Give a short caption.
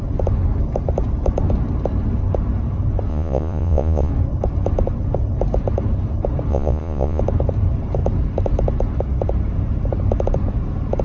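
Steady low rumble of a car driving, heard from inside the cabin.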